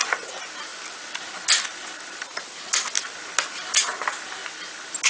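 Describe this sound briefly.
Small pointed parchment-craft scissors snipping parchment paper.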